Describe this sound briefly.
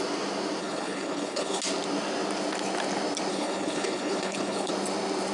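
Light metal clicks of a PEX cinch clamp tool being fitted onto a cinch clamp on PEX pipe.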